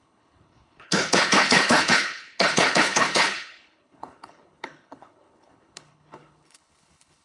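A chisel being struck in two quick runs of about half a dozen sharp taps each, chopping into the corner of a walnut box. A few faint clicks follow as the chisel pares by hand.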